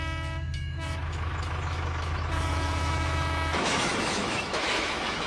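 Train horn blowing twice over the low rumble of a train engine, the first blast ending about half a second in and the second starting near the middle, followed by a loud burst of hissing noise.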